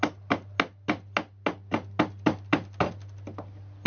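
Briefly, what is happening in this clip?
Small hammer tapping on a wooden cross strip right over its nails to loosen them from a trailer ceiling panel.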